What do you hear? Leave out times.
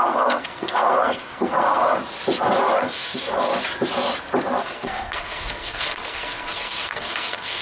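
Abrasive hand rubbing strokes on a surface.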